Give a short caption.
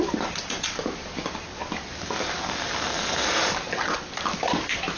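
Weimaraners licking and smacking at whipped cream, a run of quick wet clicks and lip smacks.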